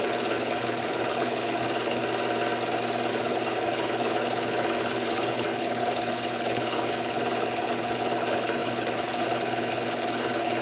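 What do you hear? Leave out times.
Film projector running with a steady mechanical whir and hum, unchanging throughout.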